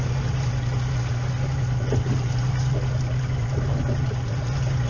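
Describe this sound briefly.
Outboard motor running at low speed with a steady low hum.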